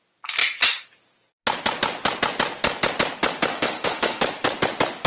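A short whooshing sound about half a second in, then an AR-style rifle fired in a rapid, even string of shots, several a second.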